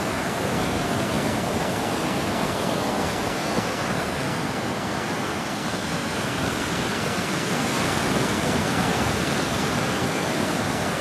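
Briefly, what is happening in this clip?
Pacific Ocean surf breaking and washing up a sand beach.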